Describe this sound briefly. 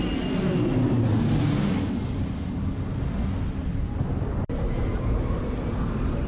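A small aircraft flies low overhead on its landing approach, its engine note falling steadily in pitch as it passes.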